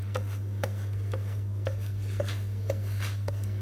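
Cheese being grated on a metal box grater: regular strokes about twice a second, each giving a light click and a short scrape, over a steady low electrical hum.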